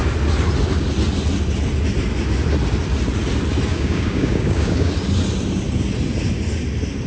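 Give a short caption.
Freight train of refrigerated boxcars and covered hoppers rolling past close by.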